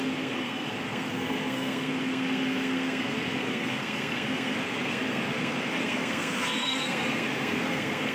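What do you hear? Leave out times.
WAG-9H three-phase electric locomotive running close by as it eases up to a coach for coupling, its machinery giving a steady loud hum.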